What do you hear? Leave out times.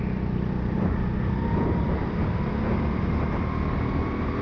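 Go-kart's engine heard from onboard at racing speed.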